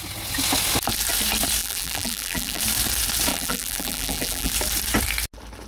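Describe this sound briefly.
Peanuts, chopped onion and curry leaves frying in a stainless steel pan, with a steady sizzle and the scrape of a wooden spatula stirring them.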